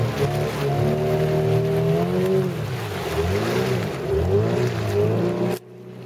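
Outboard motor of an inflatable boat running under way, its pitch rising and falling a few times. The sound cuts out abruptly near the end and comes back moments later.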